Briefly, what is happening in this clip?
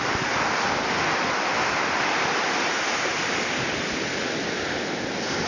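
Ocean surf.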